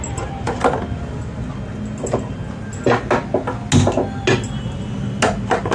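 Irregular sharp clicks and clinks from a flat iron tawa being handled on a gas stove as the burner is turned on, the loudest knock about three and a half seconds in.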